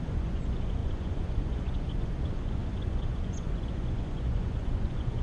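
A small stream of water trickling and splashing over rocks, a steady babble with bright little droplet ticks. A single brief, high bird note about three and a half seconds in.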